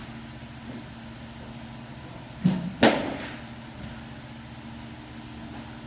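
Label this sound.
softball bat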